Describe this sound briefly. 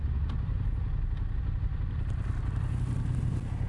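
Yamaha MT-07's parallel-twin engine running through an SP Tadao Power Box full exhaust while riding at low speed.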